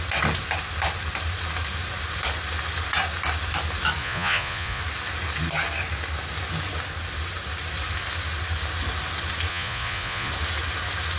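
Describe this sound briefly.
Chopped vegetables sizzling in a non-stick frying pan while a metal spoon stirs and scrapes them.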